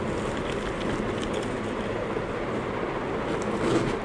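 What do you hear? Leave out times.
Light clicks and brief rustles from a bicycle frame bag being handled, its phone-pouch flap lifted and moved, scattered over a steady background hiss.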